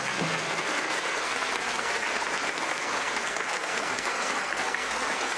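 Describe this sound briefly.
Studio audience applauding steadily, a dense patter of many hands clapping.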